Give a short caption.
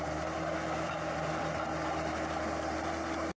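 Heavy diesel engine running steadily under work.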